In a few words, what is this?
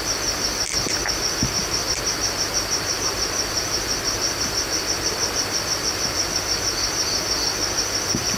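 trill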